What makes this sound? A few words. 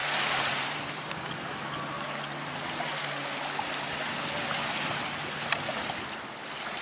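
ocean waves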